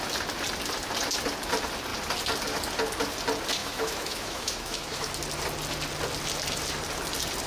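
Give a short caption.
Steady rain falling on pavement, a continuous hiss sprinkled with many separate drops ticking.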